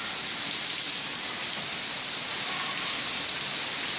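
Heavy rain falling, a loud steady hiss.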